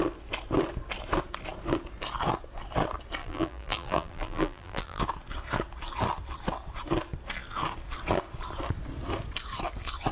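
Close-miked chewing of a soft, spongy green cake, with wet mouth sounds and sharp clicks repeating steadily about two to three times a second.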